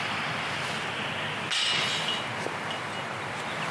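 Steady outdoor background noise, with one short, sharp sound about one and a half seconds in.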